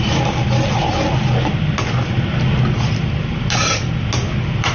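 A metal spoon stirring a thick tomato gravy in a metal kadai, scraping and rubbing against the pan, with a few sharp clinks and a louder scrape near the end.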